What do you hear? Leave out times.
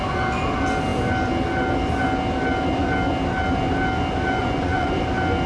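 Electric train standing at the platform, its onboard equipment giving a steady hum with several held tones.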